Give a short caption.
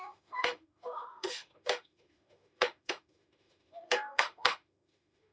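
A metal utensil scraping and clinking against a cast iron skillet while stirring sliced peppers and onions: about a dozen irregular sharp knocks and short scrapes, some with a brief ring. A faint steady hum runs underneath.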